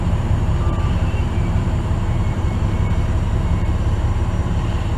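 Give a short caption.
Ihara Railway train running on elevated track, heard from the front of the car.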